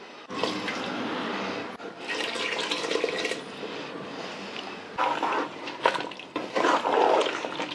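Rinse water poured in a steady stream from a steel mixer-grinder jar into a pressure cooker of chicken curry, then, about halfway through, a ladle stirring and sloshing the thin curry in the pot.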